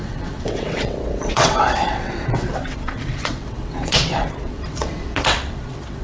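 Three sharp taps about one and a half, four and five and a half seconds in, with a few lighter clicks, over faint room murmur: playing cards being handled and put down on a tabletop.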